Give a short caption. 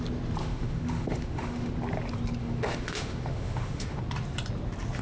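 Kelpie–German Shepherd cross dog chewing and crunching on frozen raw turkey steak, with irregular sharp bites and cracks.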